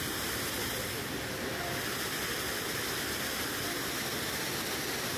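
Large park fountain's water jets splashing into the basin, a steady rush of water.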